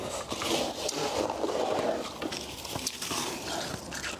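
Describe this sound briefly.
Soft freezer frost scraped by gloved hands from the inside of a chest freezer and crunched while being eaten.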